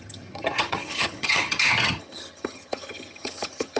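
Spoon clicking and scraping against a plastic food tub while rice flour and almond milk are stirred together, with a few sharper knocks about one and a half to two seconds in, then fainter clicks.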